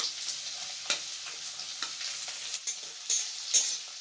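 Chopped onions sizzling in hot mustard oil in a kadai, with a spatula stirring and scraping against the pan in short sharp strikes over the steady sizzle, the loudest a few seconds in.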